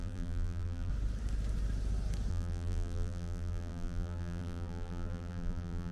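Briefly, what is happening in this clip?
City street ambience.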